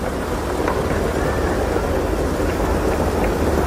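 Steady background ambience from a film soundtrack: a low rumble under an even hiss, with no distinct events.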